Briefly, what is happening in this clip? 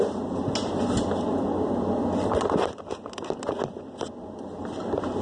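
Handling noise as the camera is picked up and moved: scattered knocks, rubs and rustles on its microphone.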